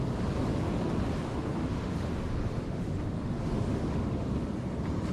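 Ocean surf washing on a beach, with wind blowing across the microphone; a steady rushing noise.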